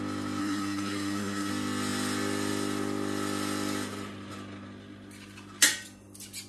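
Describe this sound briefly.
Milesto Elaine M3 dual-boiler espresso machine with its steam turned on.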